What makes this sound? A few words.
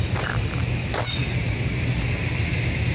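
bird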